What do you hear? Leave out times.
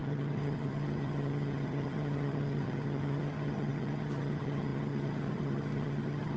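Microwave oven running with a jack-o'-lantern inside: a steady electrical hum from the oven.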